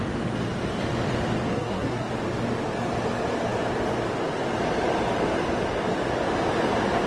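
New York City Subway R211 train pulling out of the station: a steady, even rumble of wheels on rail.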